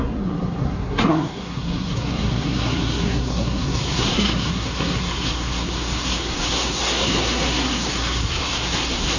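Pressure washer running steadily, its water jet hissing against the inside of a wheelbarrow tub, the spray louder from about three and a half seconds in. A single knock about half a second in.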